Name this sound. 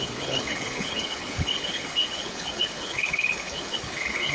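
hummingbird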